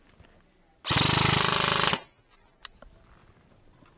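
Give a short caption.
Airsoft rifle fire.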